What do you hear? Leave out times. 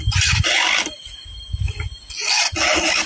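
A chain file sharpening the cutters of a Stihl chainsaw's chain by hand.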